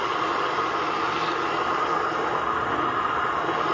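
Electric immersion (stick) blender running steadily inside a glass pint mason jar of egg, mustard and oil, then switched off abruptly at the very end. The batch is failing to emulsify into mayonnaise and stays thin.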